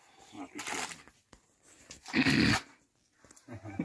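A dog making two short vocal sounds, a faint one about a second in and a louder one about halfway through.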